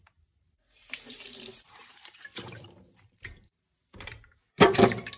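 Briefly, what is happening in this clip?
A kitchen knife cutting fresh fruit on a wooden cutting board, giving irregular sharp cutting strokes and wet slicing sounds through the pineapple's flesh and rind.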